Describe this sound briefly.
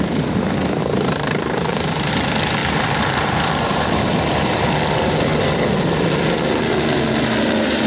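UH-72 Lakota twin-turbine helicopter hovering just off the ground, its main rotor and turbines running in a steady loud wash.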